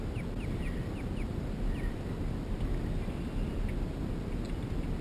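A bird calling, a quick run of about five short notes roughly half a second to a second in, with a few fainter calls later, over steady low wind and water noise on the microphone.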